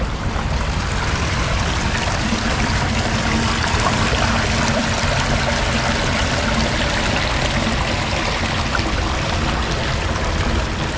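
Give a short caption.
Water of a stream running steadily, an even rushing noise with a low rumble underneath.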